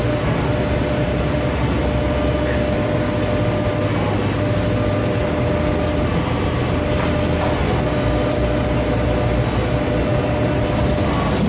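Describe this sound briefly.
CNC turret punch press running, a steady mechanical hum as it positions an aluminium sheet.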